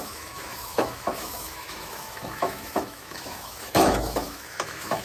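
Metal spoon stirring chicken pieces in sizzling masala gravy in a metal kadhai, with irregular scrapes and knocks against the pan and one louder clank about three and a half seconds in.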